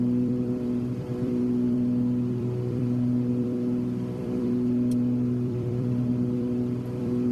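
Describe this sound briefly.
Cabin drone of a Cessna 340's twin turbocharged Continental six-cylinder engines and propellers in cruise-climb power.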